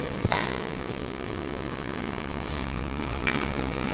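MAN TGM 26.340 recycling truck's six-cylinder diesel engine running as the truck pulls up slowly, with a sharp knock about half a second in and the low rumble swelling near the end.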